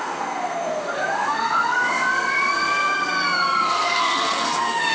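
Fire engine and rescue ambulance sirens wailing: two overlapping tones slide slowly up and down, one dropping low about a second in and then climbing again. A steady rumble of road traffic runs underneath.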